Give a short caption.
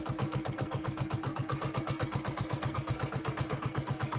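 Outrigger fishing boat's engine running steadily, with a fast, even pulsing beat.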